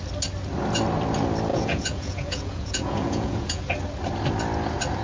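Wooden chopsticks clicking irregularly against a porcelain bowl while stirring meat in a cornstarch marinade, the clicks coming a couple to a few times a second, with one louder, ringing click about one and a half seconds in. A steady low hum underneath.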